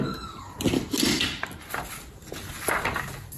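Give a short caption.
Scattered small clicks, taps and scrapes: a metal spoon scraping and tapping a ceramic bowl of oatmeal, and a Rubik's cube being twisted.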